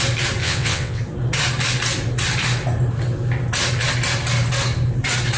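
Trigger spray bottle squirting water onto hair in quick runs of short hissing sprays, several a second, pausing twice. A low steady hum runs underneath.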